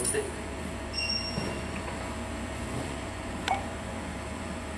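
Steady low hum in a small room, with a few light clicks and taps from items being handled on a hard bench.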